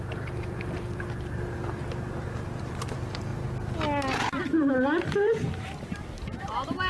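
A quiet, steady low hum for about four seconds, then a person's voice in several short, unintelligible calls.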